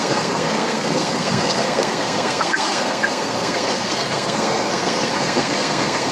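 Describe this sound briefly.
Steady rushing sound of water outdoors.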